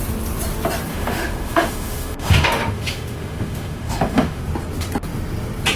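Irregular kitchen clatter: a knife knocking on a cutting board and utensils and dishes being handled, a handful of separate knocks and clicks with one sharper, louder knock nearly two and a half seconds in.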